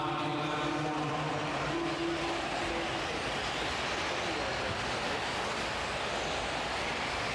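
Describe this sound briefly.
Electric RC truggies racing on an indoor dirt track: a steady wash of motor and tyre noise echoing around the arena.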